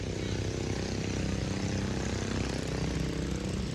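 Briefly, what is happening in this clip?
A motor engine running continuously.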